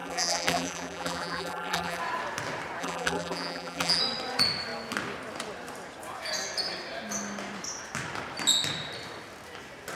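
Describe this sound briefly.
Basketball game in a large gym: the ball bouncing on the hardwood floor, short high sneaker squeaks, and voices of players and spectators ringing in the hall.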